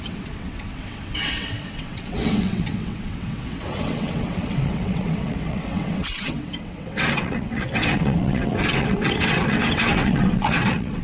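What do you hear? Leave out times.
Wire-forming machine being test-run after a cutter replacement.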